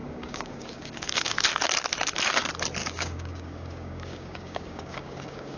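Foil trading-card pack wrapper being torn open and crinkled, a dense crackling from about one to three seconds in.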